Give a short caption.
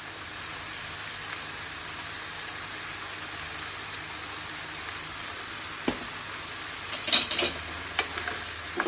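Pork spareribs sizzling steadily in a nonstick frying pan.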